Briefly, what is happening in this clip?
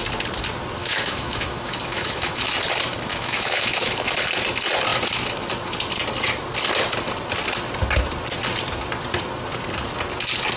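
Foil trading-card pack wrappers being torn open and crinkled by hand, in irregular crackling spurts, with a few soft knocks.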